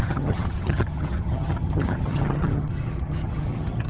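Wind rumbling on a moving camera's microphone, with handling noise, as it is carried at a run along a pier.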